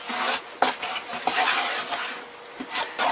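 Marker and hands scratching and rubbing on a cardboard box as it is marked out and handled: several short scratchy strokes, with a light knock about half a second in.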